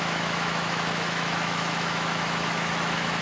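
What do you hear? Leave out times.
Steady farm machinery: a semi truck's diesel engine idling close by and a grain auger running as grain pours into the truck's hopper trailer.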